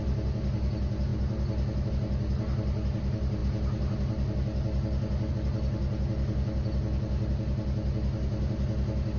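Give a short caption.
A river cruise ship's engine running steadily: an even low throb with a fast pulse.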